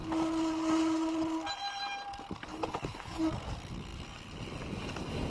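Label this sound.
bicycle hub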